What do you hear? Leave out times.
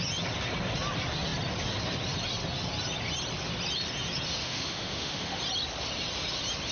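Busy street ambience: a steady traffic rumble with trams running past, under many birds chirping.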